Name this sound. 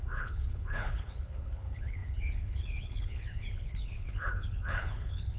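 stirring pot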